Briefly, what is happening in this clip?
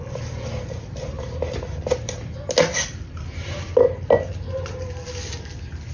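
Large kitchen knife cutting through a whole milkfish on a wet wooden chopping board.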